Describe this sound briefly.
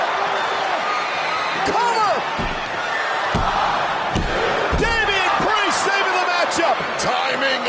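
Bodies slamming onto a wrestling ring's canvas with heavy thuds.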